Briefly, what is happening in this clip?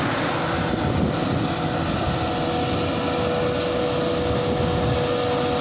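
Claas self-propelled forage harvester running as it cuts standing maize: a steady engine drone with a held whine over it.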